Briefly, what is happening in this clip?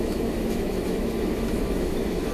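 Inside the cabin of an Airbus A320neo taxiing: a steady hum from the engines and a low rumble from the wheels rolling, with scattered light clicks and rattles.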